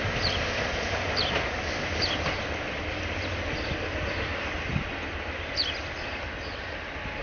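Amtrak passenger train receding into the distance, its low rumble slowly fading, with birds chirping: short, downward-sliding chirps repeating every second or so.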